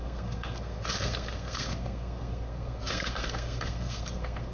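Dry sun-dried tomato pieces being handled and dropped into a ceramic mixing bowl of pasta salad: two short bursts of crisp crackling and light clicking, about a second in and about three seconds in.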